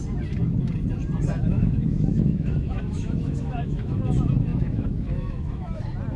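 Ariane 5 rocket's launch noise arriving from a distance: a steady, loud low rumble with scattered crackle from its solid rocket boosters and main engine as it climbs away.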